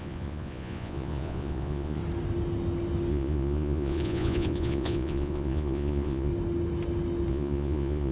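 Steady hum of a refrigerated display shelf, growing louder over the first few seconds, with the crinkle of a plastic sandwich wrapper being handled about four to five seconds in.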